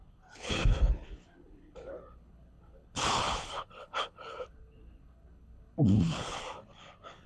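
A man breathing hard through a set of heavy dumbbell chest flies: three loud forceful exhales a few seconds apart, with quick short breaths after the second and third.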